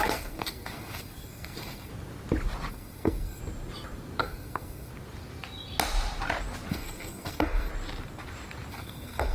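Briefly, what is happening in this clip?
Axe splitting rock-hard firewood on a wooden chopping block.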